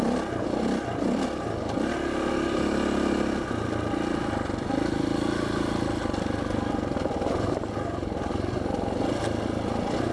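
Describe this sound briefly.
Dirt bike engine running under the rider's changing throttle, its pitch rising and falling as it climbs and drops through the revs on a dirt trail.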